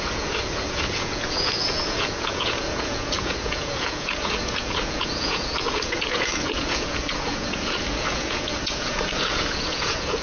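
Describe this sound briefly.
Flying insects buzzing, with scattered sharp clicks from someone chewing and eating a grilled chicken leg.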